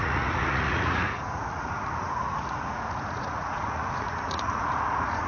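Steady outdoor background noise, an even rush with no distinct events. A low hum underneath it stops a little under one and a half seconds in, and the overall level dips slightly there.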